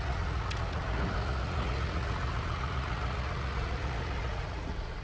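Self-propelled crop sprayer's diesel engine running steadily, a deep even hum, with one faint click about half a second in.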